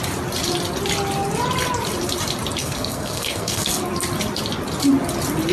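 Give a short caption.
Water running from a garden hose and splashing onto a dog's coat and the tiled floor as the dog is rinsed, steady throughout.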